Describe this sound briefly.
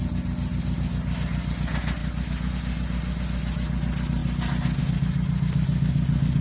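Ford Focus ST's turbocharged 2.0-litre EcoBoost four-cylinder idling steadily, heard at its twin centre exhaust tips. The engine has low compression in cylinder 1 from a damaged ring land.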